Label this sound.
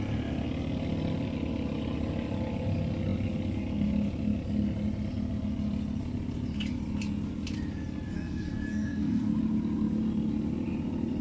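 engine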